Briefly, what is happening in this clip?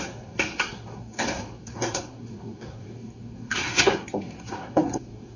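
Irregular clicks and knocks from hands-on wiring work in an electrical control panel, as stiff wire and tools are handled at the circuit breaker terminals.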